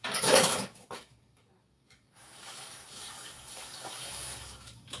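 A short clatter in the first second, then a kitchen tap running steadily for a couple of seconds into a stainless steel mixing bowl held at the sink.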